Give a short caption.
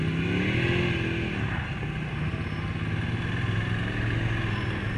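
2019 Suzuki King Quad 750 ATV's single-cylinder engine running steadily while riding, heard from on the machine.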